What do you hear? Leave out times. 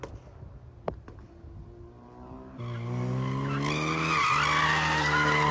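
Ford Focus RS with a de-catted valved exhaust drifting.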